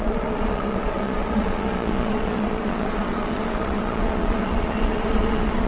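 A 2TE116 two-section diesel locomotive's V16 diesel engines running steadily under heavy load as it hauls a freight train up a grade, a steady drone with a low rumble.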